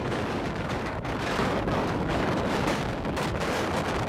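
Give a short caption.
Wind buffeting the camera's microphone: a dense, deep rushing noise that swells and eases in gusts.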